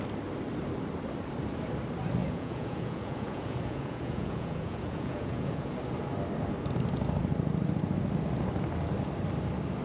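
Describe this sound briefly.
City street traffic.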